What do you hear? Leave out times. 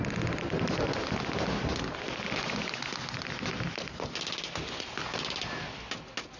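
Heavy, rapid blank gunfire from WWII-era rifles and automatic weapons: many overlapping shots and bursts.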